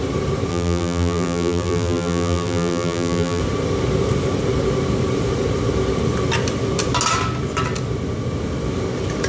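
Homemade metal-melting furnace firing, a steady rushing noise with a faint hum under it, while aluminum soda cans melt in its crucible. A cluster of sharp clinks comes about seven seconds in, and two more near the end.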